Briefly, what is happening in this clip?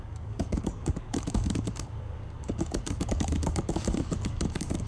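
Typing on a computer keyboard.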